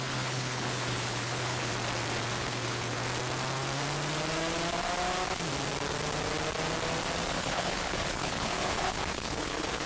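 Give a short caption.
Onboard sound of a two-stroke Lambretta racing scooter's engine at full throttle.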